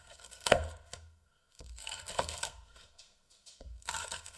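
A stainless steel rocker pizza cutter pressed down through a thin, crispy baked cheese bread crust on a wooden board: three crunchy cuts, the first with one sharp knock.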